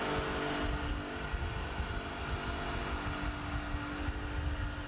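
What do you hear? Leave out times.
Motorboat engine running at speed over wind and water rush.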